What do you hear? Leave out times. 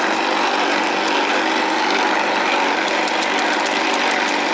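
Electric meat grinder running steadily, grinding biscuits into crumbs.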